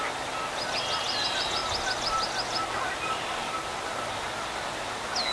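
A songbird singing one high trill of about a dozen quick repeated notes, lasting about two seconds, beginning about half a second in, and a short high call near the end.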